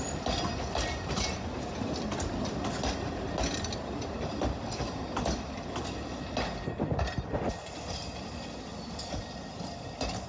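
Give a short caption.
Narrow-gauge steam locomotive Tom Rolt hauling its train past.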